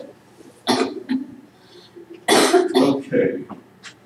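A person coughing twice, once about a second in and again, louder and longer, at about two and a half seconds.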